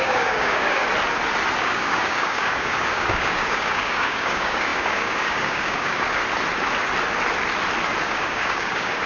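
Concert audience applauding steadily after the orchestra stops playing.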